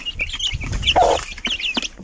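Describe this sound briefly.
A brood of young chicks peeping without pause, many short high cheeps overlapping, with soft clicks throughout.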